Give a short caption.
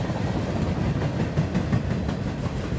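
Freight cars rolling steadily past close by: a continuous rumble of steel wheels on rail with a running clickety-clack of wheels over the rail joints.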